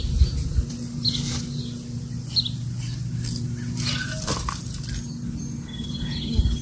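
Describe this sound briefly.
Scattered scrapes, crunches and clicks of a long-handled, foot-pressed bulb planter being worked into dry, hard soil. A low steady hum runs underneath, with a few faint bird chirps.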